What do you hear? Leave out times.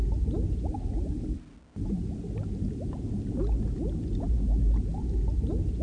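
Underwater bubbling and gurgling ambience, low in pitch with a crackling texture.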